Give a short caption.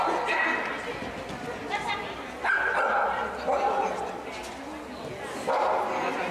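Miniature schnauzer barking while running an agility course.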